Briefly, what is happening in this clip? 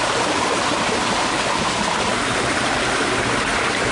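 Shallow forest stream running over rocks.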